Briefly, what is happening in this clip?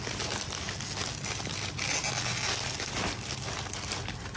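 Plastic mailer and packaging crinkling and rustling as a parcel is cut open with scissors and unpacked, with a few sharp snaps.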